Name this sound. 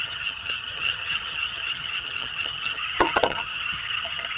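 frog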